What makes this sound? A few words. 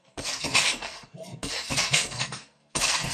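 punching bag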